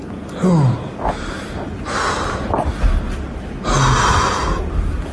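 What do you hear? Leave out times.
A man's heavy, startled breathing and gasps.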